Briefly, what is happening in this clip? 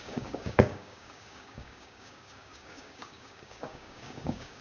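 Saarloos wolfdogs at play.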